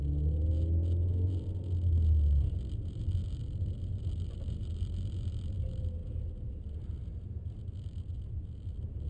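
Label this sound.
car engine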